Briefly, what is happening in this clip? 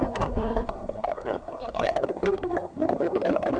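A person plunging into a swimming pool.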